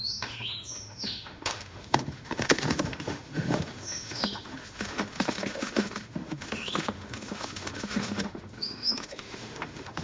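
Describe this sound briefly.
A wild-caught white-rumped shama flapping and fluttering in its cage, with clicks and rattles and a few short high chirps.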